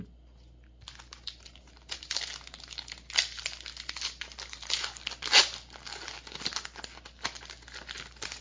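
Foil wrapper of a Pokémon card booster pack being torn open and crinkled by hand: a run of sharp crackling that starts about half a second in and stops shortly before the end, with the loudest rips in the middle.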